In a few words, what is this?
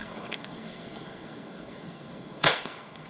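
rifle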